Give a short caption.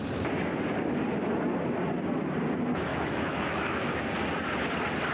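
Jet engines of the Al Fursan display team's Aermacchi MB-339 aircraft flying past overhead.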